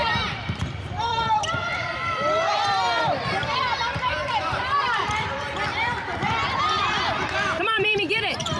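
Players' sneakers running on a hardwood basketball court and a basketball bouncing, under the steady voices and calls of spectators.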